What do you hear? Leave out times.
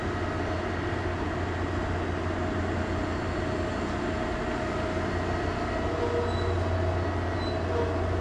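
Bucket crane's machinery running during ship unloading.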